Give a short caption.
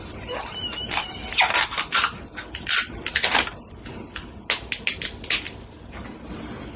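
King crab leg shells cracking and snapping as they are broken open by hand and cut with scissors.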